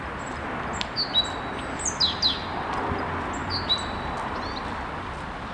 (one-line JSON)
{"title": "проспект Ломоносова, Костянтинівка, Донецька область, Украина - Пение птиц", "date": "2019-03-25 07:41:00", "description": "Пение птиц, шум улицы, звук шин", "latitude": "48.52", "longitude": "37.68", "altitude": "117", "timezone": "Europe/Kiev"}